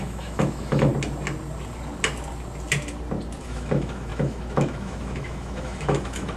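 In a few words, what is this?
wire handling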